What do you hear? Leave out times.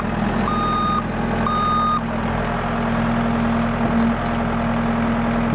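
Bobcat skid-steer loader's engine idling.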